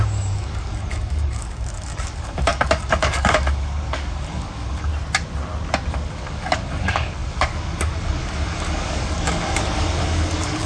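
Metal clicks and clinks from piston pliers being fitted and worked against an ENDLESS racing brake caliper in a steel parts tray, with a quick cluster of knocks about three seconds in and single clicks after. The pliers are trying to grip pistons that are stiff in their bores. A low steady hum runs underneath.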